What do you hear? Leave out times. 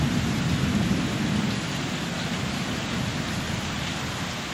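Steady rain falling during a thunderstorm.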